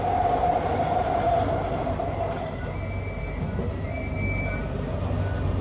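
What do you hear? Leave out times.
Kawasaki C151B metro train running, heard from inside the car.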